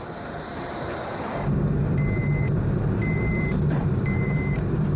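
Crickets chirping steadily, then a truck's engine running with its reversing alarm beeping about once a second, each beep about half a second long.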